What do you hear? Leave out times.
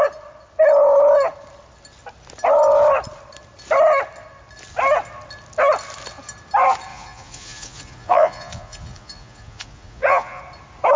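A single beagle baying while running a rabbit.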